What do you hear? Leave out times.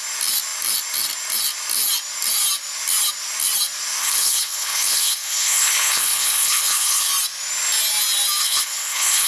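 Corded angle grinder with an abrasive disc grinding rust off a steel cleaver blade.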